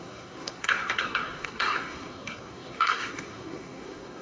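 Sharp metallic clinks as the timing-belt tensioner pulley and its spring are fitted by hand onto a Toyota 3S-FE engine: a quick run of clinks about a second in, one more just after, and another about three seconds in.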